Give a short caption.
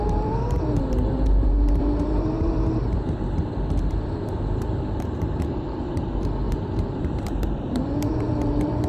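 Mercedes-Benz OC500LE bus running: a low engine rumble with a drivetrain whine that rises and falls in pitch several times as the bus speeds up and eases off, and light rattling clicks throughout.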